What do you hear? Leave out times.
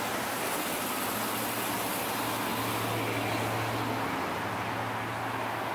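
Street traffic with an electric trolleybus coming up the road and passing.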